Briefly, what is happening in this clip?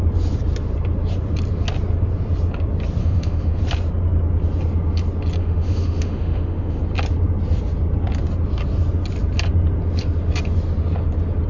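Something loose rattling behind the steering-wheel airbag cover of a 2018 Chevy Equinox as the wheel is turned: irregular light clicks and ticks scattered throughout, over a steady low hum.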